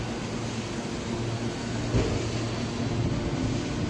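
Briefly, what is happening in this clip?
Steady low hum of factory machinery, with a few sharp metal clinks as welded copper-and-aluminium test pieces are handled on a metal rack.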